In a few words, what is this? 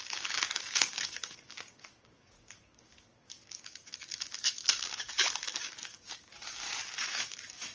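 foil wrapper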